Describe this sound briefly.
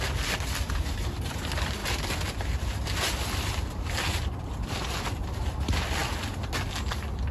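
Brown kraft paper crinkling and rustling as it is handled and spread over the soil, with a few sharper knocks.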